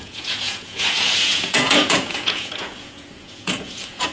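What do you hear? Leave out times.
Flat metal spatula scraping and clinking against a cast-iron pitha mould as steamed rice cakes are prised out.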